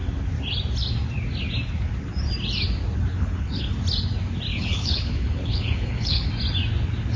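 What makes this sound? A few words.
chirping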